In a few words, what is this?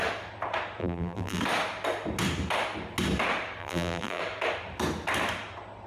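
air hockey puck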